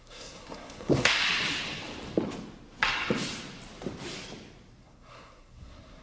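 Several dull thuds on a tatami mat with a rustling hiss after them, from two Aikido practitioners in hakama stepping and moving in close. The loudest thud comes about a second in, with more about two and a half, three and four seconds in.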